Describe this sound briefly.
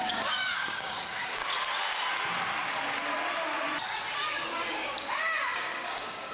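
Basketball game sounds: a ball bouncing on the hardwood court, several short squeaks of sneakers on the floor, and the chatter of voices from players and crowd throughout.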